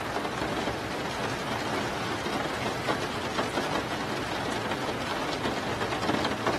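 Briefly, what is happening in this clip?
Steady, faint rain falling.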